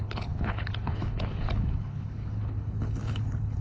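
Handling noise from a plastic water-cooler dispenser being touched and moved: a quick run of light clicks and taps in the first two seconds, then only scattered small taps, over a steady low rumble.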